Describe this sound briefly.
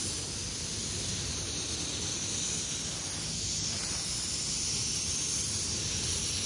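Gravity-feed automotive spray gun hissing steadily as compressed air atomises clear coat onto a car bonnet.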